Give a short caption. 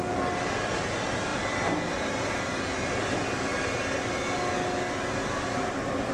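Haas VF-6 CNC vertical machining center running.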